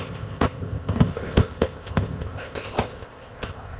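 Basketball bouncing on a concrete court: about half a dozen sharp, irregularly spaced thuds as the ball is dribbled and played, over a low steady hum.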